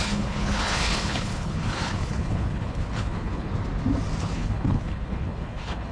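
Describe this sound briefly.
Dry gravel and sand being shaken and rubbed through a 2 mm prospecting sieve.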